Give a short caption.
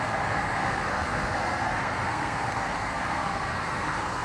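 Steady mechanical running noise of engines and machinery at the dockside crane lifts, with no distinct knocks or pitch changes.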